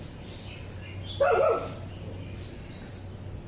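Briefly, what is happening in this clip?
A dog barking in short, spaced-out barks.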